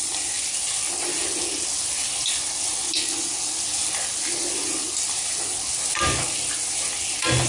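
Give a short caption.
Gulab jamun dough balls sizzling in hot oil in a steel kadhai, a faint steady frying hiss. A few sharp taps as the wire-mesh skimmer knocks against the pan.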